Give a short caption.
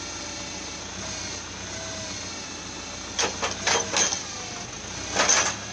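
Tractor's diesel engine running under load, powering the hydraulic crane on a forestry log trailer, its pitch rising and falling as the crane moves.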